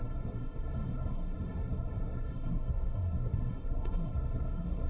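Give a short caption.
Bus running on the road: steady engine and road rumble, with a faint steady whine.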